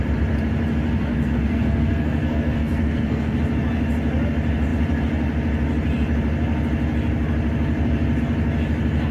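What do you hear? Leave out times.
A passenger ferry's engines running steadily underway: a continuous low drone with a hum, heard from the open deck, under the chatter of passengers.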